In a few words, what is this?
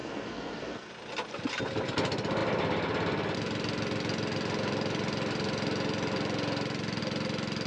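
engine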